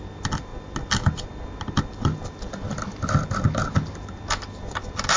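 Irregular light clicks and taps of a screwdriver working a long screw out of the plastic housing of an air pump's diaphragm assembly, the screw and tool knocking against the plastic parts as they are handled. The clicks begin about half a second in and come thickest in the middle.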